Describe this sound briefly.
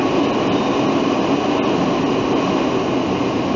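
Steady hum of a car heard from inside its cabin, engine running as it waits and creeps forward in slow traffic.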